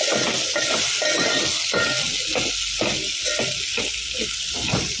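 A spatula stirring and scraping chopped hyacinth bean pods and potato in a metal pot, with irregular scrapes and taps over a steady sizzle of frying in oil. It breaks off abruptly near the end.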